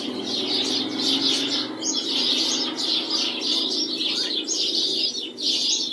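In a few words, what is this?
birds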